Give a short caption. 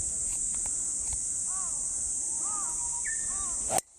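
Steady high-pitched drone of insects in summer, with scattered bird chirps.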